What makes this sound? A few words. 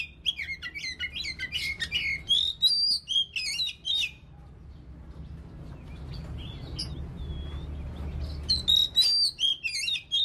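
magpie-robin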